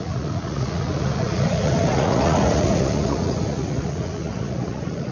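A vehicle passing by, its noise swelling to a peak about halfway through and then fading away over a steady low rumble.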